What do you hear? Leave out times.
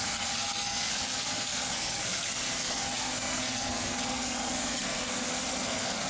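Heavy farm machinery running steadily: a John Deere 9880i STS combine harvesting corn, with its engine and threshing machinery giving a continuous hum.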